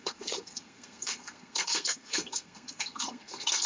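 Scattered quiet clicks, taps and rustles of small objects handled on a table, coming irregularly in short clusters.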